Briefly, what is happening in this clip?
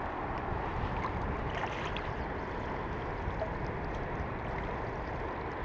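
Steady rushing noise of wind buffeting the microphone, mixed with shallow water lapping around a hand holding a pike in the water.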